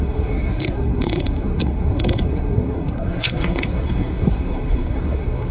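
A baitcasting reel being handled: a few light clicks and short whirs, then one sharp click about three and a half seconds in, over a steady low rumble.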